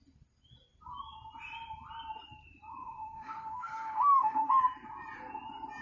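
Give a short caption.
Zebra dove (perkutut) cooing.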